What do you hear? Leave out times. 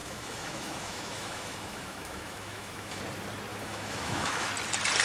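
Water ambience of sea waves: a steady rush of water with two waves swelling up and washing in.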